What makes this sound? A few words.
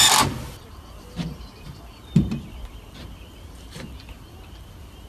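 drill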